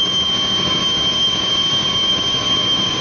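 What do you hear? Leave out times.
Cabin noise inside a CH-46E Sea Knight in flight, from its twin turboshaft engines and rotor drive.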